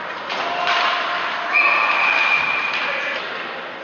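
Referee's whistle held for about a second and a half, starting a little before the middle, over the hall noise of an ice hockey game.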